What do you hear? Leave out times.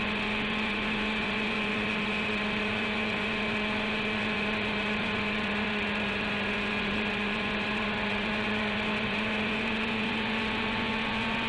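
Zenoah G29RC two-stroke gasoline engine of a radio-controlled model helicopter running at a steady high speed, heard close up from a camera on the airframe.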